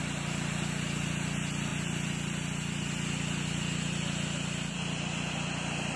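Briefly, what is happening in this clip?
Pressure washer running steadily, a low motor-and-pump hum under the hiss of the spray jet hitting a lawnmower deck.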